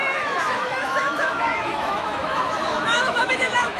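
Dense crowd chatter: many voices talking and calling out over one another at once, with one louder voice rising above the rest near the end.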